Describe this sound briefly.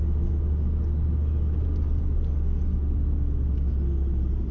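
A car driving on an open road, heard from inside the cabin: a steady low engine and road rumble.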